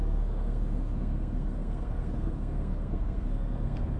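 Car driving through shallow floodwater, heard from inside the cabin: a steady low rumble of the car mixed with the wash of water under the wheels.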